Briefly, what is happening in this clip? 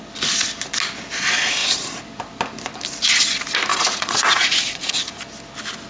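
A sheet of paper being folded by hand: irregular rustles and slides, with sharp strokes as the creases are pressed flat.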